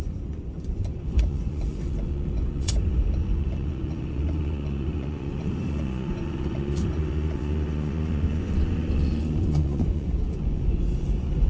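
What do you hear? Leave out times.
A car driving on a wet road: steady low engine and road rumble with tyre noise.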